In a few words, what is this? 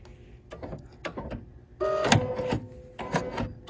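sewing machine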